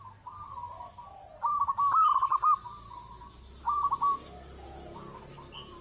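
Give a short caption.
Zebra dove (perkutut) cooing.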